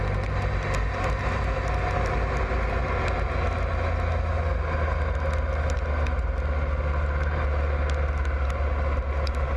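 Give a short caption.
Honda ST1100 Pan European's V4 engine running steadily at cruising speed, with road and wind noise.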